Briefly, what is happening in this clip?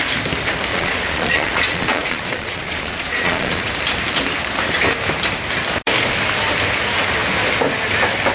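Hail and rain falling hard: a dense, steady mass of small clicks as hailstones strike the ground, metal patio furniture and leaves.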